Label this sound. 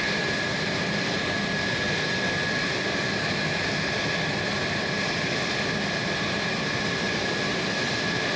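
jet engine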